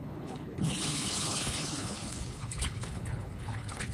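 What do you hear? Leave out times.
Light rustling and knocks of Chinese cabbage leaves handled on a cutting board.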